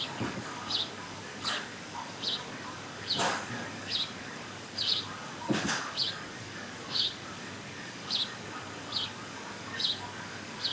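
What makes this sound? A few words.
bird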